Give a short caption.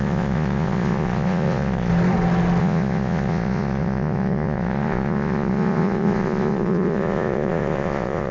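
Yamaha XJ900N's air-cooled inline-four engine running hard on track. It holds steady revs for stretches, and the pitch steps up and down several times as the rider works through the gears.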